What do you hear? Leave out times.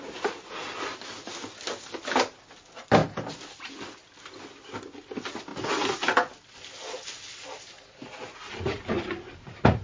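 Unboxing handling noise from a yogurt maker's cardboard box and packaging: the box knocking and sliding on a table.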